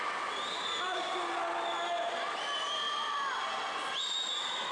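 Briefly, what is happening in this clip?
Spectators at a swimming race cheering and shouting.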